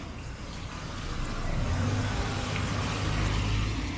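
A motor vehicle passing close by on a wet road: tyre hiss and a low engine hum swell up, are loudest about three to four seconds in, then fall away.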